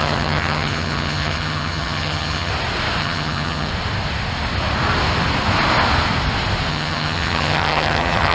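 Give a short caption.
RS-25 liquid-hydrogen/liquid-oxygen rocket engine firing steadily during a hot-fire test.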